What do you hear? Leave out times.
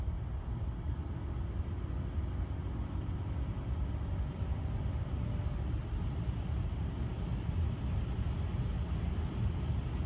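Mercedes-Benz 500E W124's 5.0-litre V8 under full-throttle acceleration at high speed, heard inside the cabin: a loud, steady low rumble of engine, wind and road noise.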